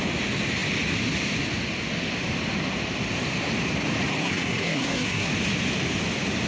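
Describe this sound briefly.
Recorded ocean waves crashing on the shore: a continuous wash of surf.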